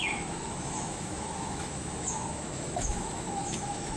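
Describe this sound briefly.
Outdoor nature ambience.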